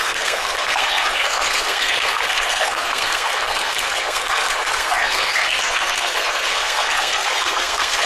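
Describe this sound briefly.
Shallow stream running over rocks: a steady, even trickling and babbling of water with no deep roar.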